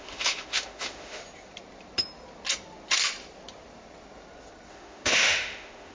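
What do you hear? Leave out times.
Winchester 1873 lever-action rifle firing three shots.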